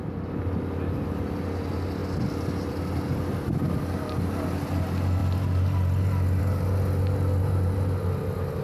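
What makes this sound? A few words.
car engine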